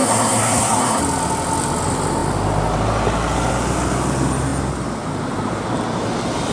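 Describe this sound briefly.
Road traffic crossing a level crossing: cars drive over the tracks one after another with engine and tyre noise.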